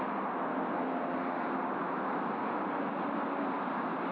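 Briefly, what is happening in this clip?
A CASA C-295's twin turboprop engines running while the aircraft taxis.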